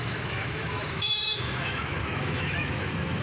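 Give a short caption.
Busy street traffic with a steady low engine rumble, cut by two short vehicle horn toots.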